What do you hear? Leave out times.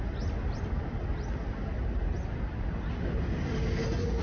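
Steady low rumble of outdoor background noise.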